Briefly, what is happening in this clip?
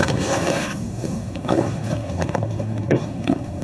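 Handling sounds.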